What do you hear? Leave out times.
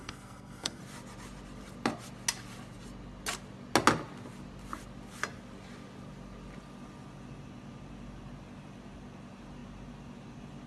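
Scattered sharp clicks, taps and light scrapes of a frying pan and cooking utensils on a gas stove, over a steady low hum.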